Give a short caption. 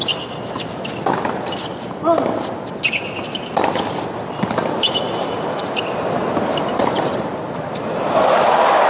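Tennis rally on a hard court.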